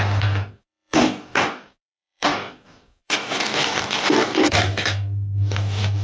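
Kitchen handling noises: objects set down and moved with knocks and clatter, some crinkling, and a low hum under parts of it. Near the middle there is a near-silent stretch broken by a few sharp knocks.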